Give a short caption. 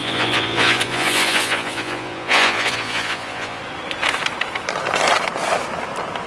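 Brown paper shopping bag crinkling and rustling in quick irregular crackles as it is opened and handled and a paperback book is pulled out.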